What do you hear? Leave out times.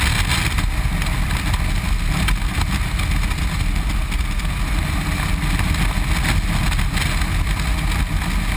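Steady wind rush over the microphone of a BMW R1200RT touring motorcycle cruising at motorway speed, with the drone of its flat-twin engine underneath. The wind noise swells for a few stretches.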